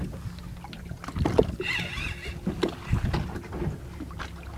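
Steady low rumble of wind and water around a boat drifting on open sea, with a few light knocks and clicks scattered through it.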